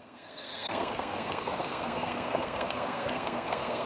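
Small wood campfire burning: a steady hiss with a few faint crackles, starting a little under half a second in.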